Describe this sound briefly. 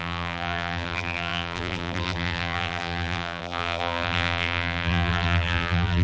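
Football stadium crowd around the camera: many spectators talking at once, scattered voices and calls rather than one clear speaker.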